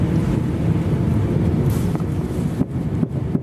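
Cabin noise of an Airbus A350-900 taxiing: a steady low rumble of the Rolls-Royce Trent XWB engines at taxi power and the gear rolling, with a few short knocks about two and a half seconds in.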